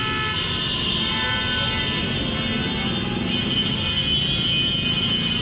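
Kymco scooter riding through slow urban traffic: a steady rumble of engine and road noise, with long, steady high tones over it that change pitch about three seconds in.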